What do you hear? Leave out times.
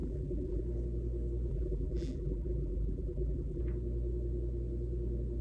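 A steady low hum made of several held tones, unchanging throughout, with a few faint ticks.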